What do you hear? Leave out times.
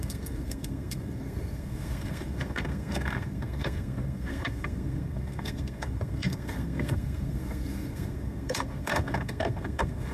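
Scattered small metallic clicks and taps of screws being fitted and driven back into a car's dashboard display bracket by hand.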